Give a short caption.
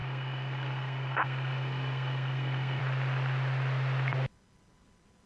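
Police scanner radio channel held open with no one talking.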